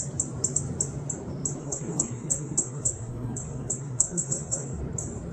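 Rapid, high-pitched chirping, about four to five short chips a second in runs with brief pauses, over a steady low background rumble.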